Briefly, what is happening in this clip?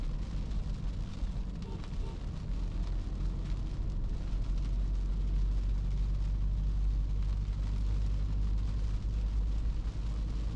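Toyota Fortuner's 3.0 L four-cylinder turbodiesel running as the SUV drives on a wet road in rain: a steady low rumble under an even hiss of rain and tyre spray.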